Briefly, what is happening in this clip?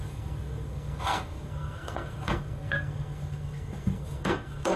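Steel hatchet head and wooden handle knocking against a wooden workbench and a small wooden block as the hatchet is lifted, turned over and set back down.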